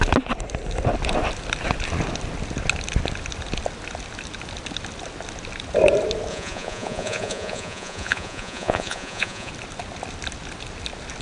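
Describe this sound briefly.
Underwater sound through an action camera's housing.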